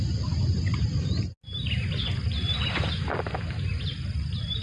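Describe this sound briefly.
Birds chirping repeatedly in short high calls over a steady low rumble.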